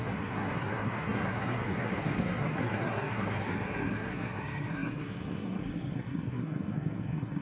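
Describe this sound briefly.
Road traffic.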